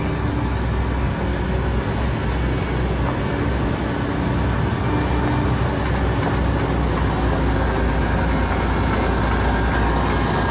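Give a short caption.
Mercedes-Benz Arocs 6x6 truck's diesel engine running under load as it hauls a low-loader with a tracked bulldozer, a steady low rumble growing gradually louder as it approaches.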